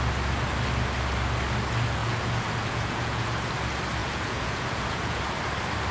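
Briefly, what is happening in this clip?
Shallow, fast river water rushing and churning over its bed.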